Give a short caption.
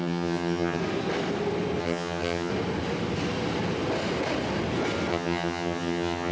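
Hankyu 5100 series electric train pulling away.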